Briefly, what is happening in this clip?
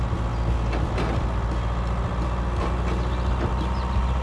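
A heavy vehicle's engine running steadily.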